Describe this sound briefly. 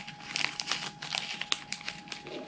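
Small clear plastic zip bags crinkling and crackling in irregular bursts as they are handled.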